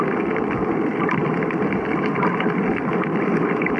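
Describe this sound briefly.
Underwater ambient noise heard through a submerged camera: a steady hiss with frequent small clicks and crackles.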